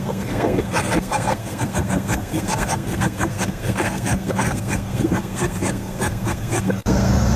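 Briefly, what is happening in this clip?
Felt-tip marker writing on a paper label over a cardboard box.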